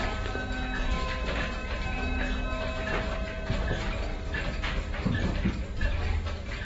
Bad Orb, Uhrmacher Wunderlich - Three o'clock
Mr. Wunderlich has quite a small shop with a lot of clocks, all ticking. Three o'clock is anounced several times. Binaural recording.
Bad Orb, Germany, 26 November 2016